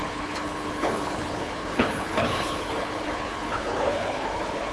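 Steady machinery hum of a metal-pressing shop, broken by a few sharp clanks of steel about a second apart.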